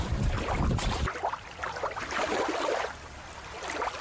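Wind buffeting the microphone over shallow water lapping, cut off abruptly about a second in and replaced by quieter aquarium room noise, a soft hiss with irregular swells.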